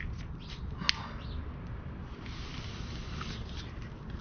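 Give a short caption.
Scattered scuffs and a few sharp knocks as a motorcycle rear wheel and tyre is handled and worked clear of the bike.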